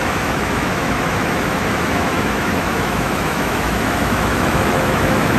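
Steady rushing of water spray and spinning soft-cloth brushes in a conveyor car wash tunnel, heard from inside the car, with a faint steady motor hum underneath.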